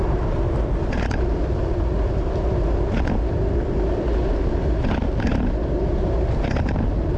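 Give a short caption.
Wind buffeting the microphone of a camera on a moving bicycle, over steady tyre and road rumble, with scattered sharp clicks.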